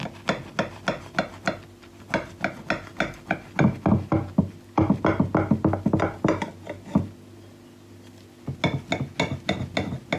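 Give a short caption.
Serrated bread knife sawing through stacked buttered filo sheets layered with crushed nuts, each back-and-forth stroke giving a crisp crackle.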